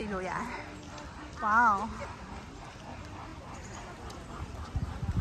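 People talking as they walk by, with one short, loud wavering call about one and a half seconds in. Low rumbling near the end.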